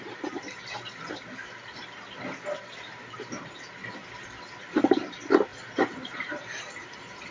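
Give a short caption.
Lego bricks being handled and moved on a wooden tabletop: scattered soft clicks and knocks.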